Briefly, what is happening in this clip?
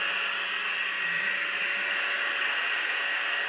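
PureClean robot vacuum running across carpet: a steady whir of its motor and suction fan with a constant hum, holding the same pitch throughout.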